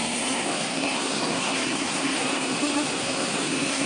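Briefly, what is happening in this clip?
Heavy diesel engine idling steadily, with a constant low hum.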